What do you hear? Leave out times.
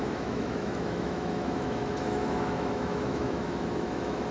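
A steady mechanical drone with several held hum tones.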